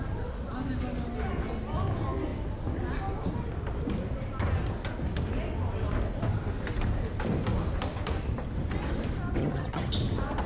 Athens, Acropolis - steps at the main gate
(binaural) first part of the recording is made on stone steps a the gate to Acropolis. tourists and guides of all nationalities move slowly towards the entrance. for the second part i move a few steps further into structure where wooden steps and floor is attached to a scaffolding. steps of tourists boom and reverberate of the close walls. (sony d50 + luhd pm-01bin)
Athina, Greece